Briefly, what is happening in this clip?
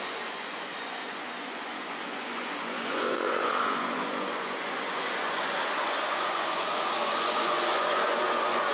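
Track recording car rolling slowly through depot pointwork, its engine running.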